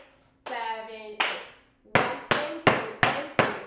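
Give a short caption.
Metal taps on tap shoes striking a wooden tap floor: a few scattered taps.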